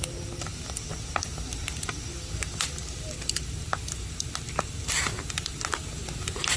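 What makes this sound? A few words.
bird, wood fire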